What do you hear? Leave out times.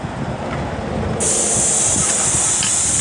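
Airless paint spray gun on an extension pole spraying paint, a steady hiss.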